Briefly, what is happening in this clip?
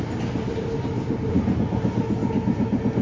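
Running noise heard from inside a Siemens Nexas electric suburban train.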